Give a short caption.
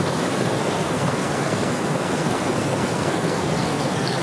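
Steady rushing of flowing river water.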